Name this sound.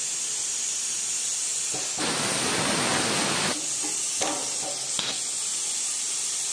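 heat-shrink machine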